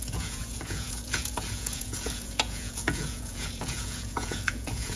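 Wooden spatula stirring split moong dal and garlic frying in butter in a stainless steel pan: a gentle steady sizzle with scattered scrapes and ticks of the spatula and grains against the pan.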